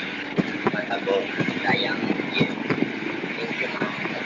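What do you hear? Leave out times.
A young man speaking in a phone-recorded video message, heard played back over a video call, with steady background noise under his voice.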